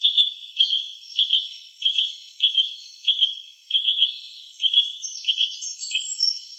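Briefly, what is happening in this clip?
Songbirds singing.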